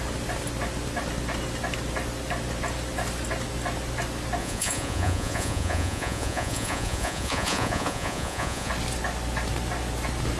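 Steady, even mechanical ticking, about three ticks a second, over a low hum, with a sharp knock about four and a half seconds in and a short clatter about seven and a half seconds in.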